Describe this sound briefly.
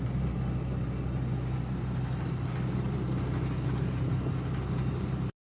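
Motorcycle engine of a tricycle running steadily on the move, heard from inside the sidecar with road and wind noise.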